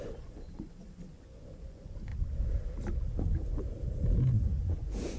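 Wind rumbling on the microphone, with scattered knocks and clicks of handling in an aluminium fishing boat, and a brief louder rush of noise near the end.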